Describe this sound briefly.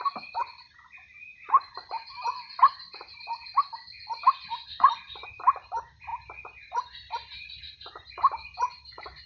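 White-breasted waterhen (ruak-ruak) calling.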